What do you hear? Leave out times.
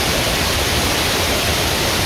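Steady rush of a rocky forest stream running over small cascades.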